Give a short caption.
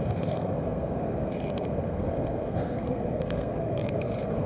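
Steady low rumble on the head-mounted camera's microphone, with scattered scrapes and sharp clicks of a climber's hand and metal quickdraws against a granite crack.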